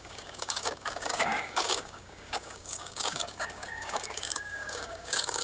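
A green coconut being twisted and wrenched off a coconut palm by hand: irregular crackling and tearing of the fibrous stalk and dry palm fibre, loudest near the end as the nut comes free.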